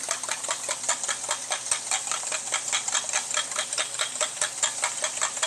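Eggs being beaten by hand in a glass jug: a quick, steady clicking of about five strokes a second. Underneath is the steady hiss of a ribeye steak searing in a pan.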